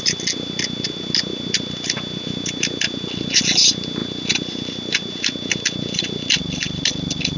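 Small scissors snipping black cardstock in short, quiet, irregular cuts while cutting out a shape, over a steady low rumble.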